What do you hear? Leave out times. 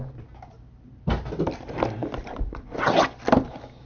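Plastic wrapping on a trading-card box being torn and crinkled as the box is opened, with sharp clicks and taps of cardboard being handled.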